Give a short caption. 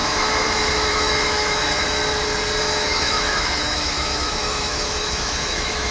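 Radio-controlled helicopter hovering and flying, its motor and rotor making a steady high whine that wavers a little in pitch.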